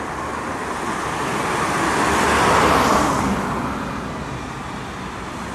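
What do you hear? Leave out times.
City street traffic: a road vehicle passes close by.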